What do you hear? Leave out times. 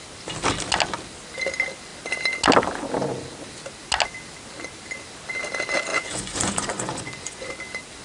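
Hands packing small hot peppers and peeled garlic cloves into an empty glass jar: irregular light taps, clicks and clinks against the glass.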